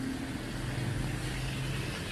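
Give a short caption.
Steady rain falling on a wet street, with vehicles driving past on the wet road.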